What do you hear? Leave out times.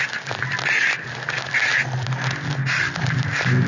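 Aerosol spray paint can hissing in short, repeated bursts as matte black paint is sprayed onto a motorcycle's spoked wheel rim, laying down a thin first coat. A steady high-pitched tone runs underneath throughout.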